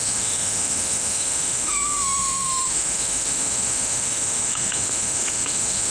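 A black kitten gives one thin, drawn-out meow of about a second, sinking slightly in pitch, over a steady high drone of insects. A few short sharp clicks follow near the end.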